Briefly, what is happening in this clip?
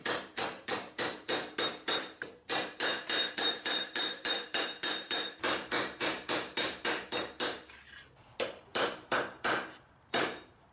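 Hand hammer forging red-hot lawnmower-blade steel on a steel block anvil.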